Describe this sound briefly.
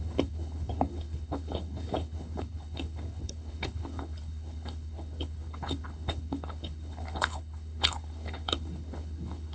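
Close-miked eating of soft cream-filled bread.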